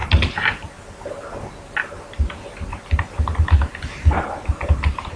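Computer keyboard being typed on: an irregular run of key clicks, a few strokes, a pause of about a second, then a longer quick run of keystrokes.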